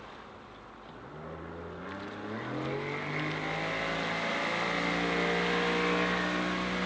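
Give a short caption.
Evinrude E-Tech 75 hp two-stroke direct-injection outboard running under way, heard up close over the rush of water.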